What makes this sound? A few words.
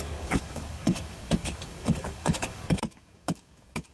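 digging tool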